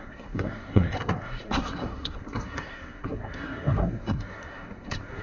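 Scattered clicks and light knocks of handling aboard an offshore fishing boat, with a couple of low thumps, over a faint steady background of boat noise.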